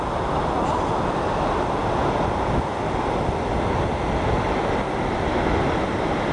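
Steady roar of Kinuseo Falls, a waterfall higher than Niagara, its water pouring into the river canyon below.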